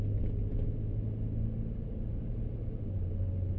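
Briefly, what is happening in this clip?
Toyota Sienna minivan driving, heard from inside the cabin: a steady low engine and road rumble.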